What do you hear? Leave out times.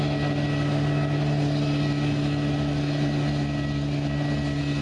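Airbus A320neo turbofan engine spooling up during start.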